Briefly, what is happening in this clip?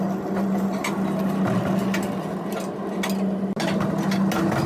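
Mountain coaster cart running along its steel rail, with a steady low hum and rapid, irregular clicking and rattling from the wheels and track.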